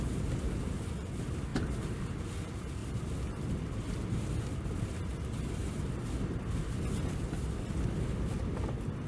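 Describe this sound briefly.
Heavy surf breaking on a rocky shore in a storm, with strong wind buffeting the microphone: a deep, continuous rumbling rush that swells and eases but never stops.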